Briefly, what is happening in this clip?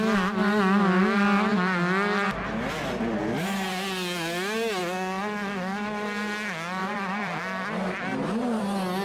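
125cc two-stroke motocross bike engines revving hard, their pitch rising and falling with the throttle and gear changes.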